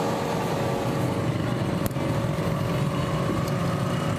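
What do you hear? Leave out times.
Carbon-rod arc welding melting lead on a lead-acid battery's cell connector: a steady crackling hiss over a low hum, broken by a few sharp cracks.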